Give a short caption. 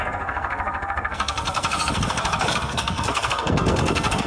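Tractor diesel engines running at idle with a rapid knocking clatter.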